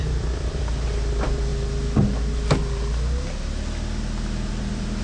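Car engine running at low speed as the car rolls slowly, settling into a steady idle a little past halfway. Two sharp knocks come about two and two and a half seconds in.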